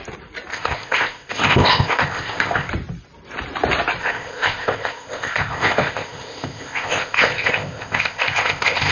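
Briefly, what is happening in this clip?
Miniature dachshund scrambling about in play with a plush toy.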